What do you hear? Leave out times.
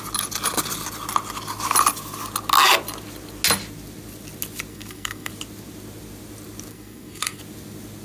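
Hands handling small plastic slime-supply containers: scattered clicks, taps and short crackly rustles.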